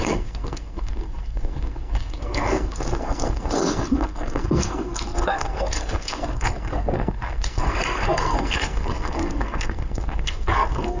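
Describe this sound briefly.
Close-miked eating: a person biting into and chewing a long sausage soaked in chili oil, with many short wet clicks and crunchy bites.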